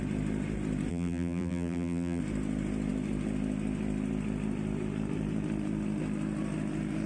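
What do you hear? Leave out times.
Kawasaki Ninja H2's supercharged inline-four running through a freshly fitted Vandemon full-system exhaust.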